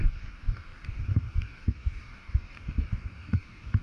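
Steady rush of a waterfall and whitewater close by, with about ten irregular low thumps and bumps close to the microphone.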